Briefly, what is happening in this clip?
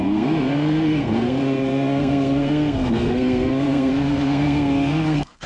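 Suzuki RM250 two-stroke dirt bike engine running under load.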